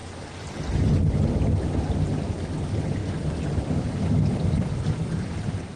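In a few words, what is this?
race car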